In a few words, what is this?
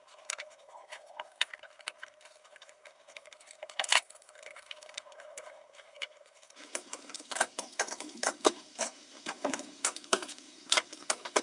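handling noise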